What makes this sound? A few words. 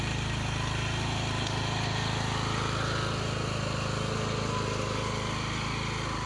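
lawn tractor engine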